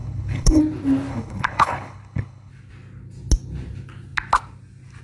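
A few sharp clicks and taps with quiet gaps between them, two of them coming in quick pairs.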